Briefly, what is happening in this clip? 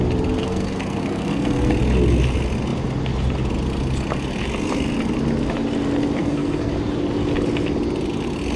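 Diamondback Atroz 3 mountain bike rolling along a dirt singletrack: steady tyre noise on the dirt with chain and frame rattle, and wind on the action camera's microphone.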